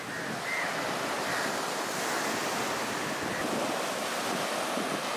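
Sea surf breaking and washing up the beach in a steady rush, with wind blowing across the microphone.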